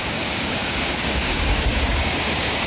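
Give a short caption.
Heavy rain pouring down steadily, an even rushing hiss.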